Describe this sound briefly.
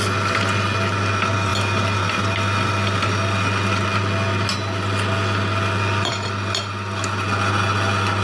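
Angel Juicer, a stainless-steel twin-gear juicer, running steadily while it crushes pomegranate seeds: a constant low motor hum under a grinding noise, with a few sharp clicks.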